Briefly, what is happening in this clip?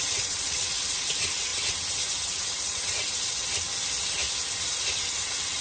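Ground pork and sliced onion frying in a wok, giving a steady sizzle.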